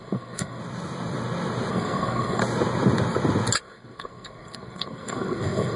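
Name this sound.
cigarette smoking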